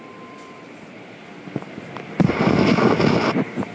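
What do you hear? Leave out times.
Automatic car wash tunnel machinery running steadily.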